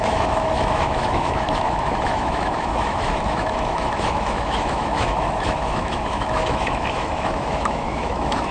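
Spinning reel being cranked to retrieve a lure: faint, scattered ticks over a steady outdoor rush with a faint hum that fades away.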